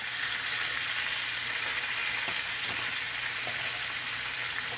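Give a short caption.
Freshly washed turnip slices sizzling in hot oil in a frying pan.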